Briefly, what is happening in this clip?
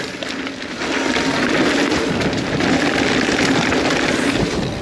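Mountain bike riding fast down a dirt downhill trail.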